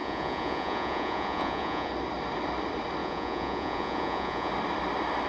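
Handheld gas torch flame burning with a steady hiss.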